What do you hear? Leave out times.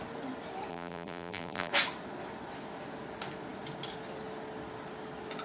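Water poured from a plastic cup through a plastic funnel into a test tube.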